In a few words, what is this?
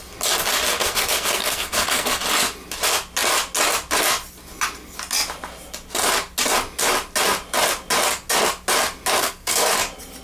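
sandpaper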